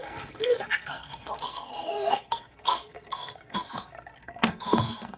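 Water glugging out of an upturned plastic water bottle and splashing into a stainless steel sink, followed by scattered sharp clicks and crackles.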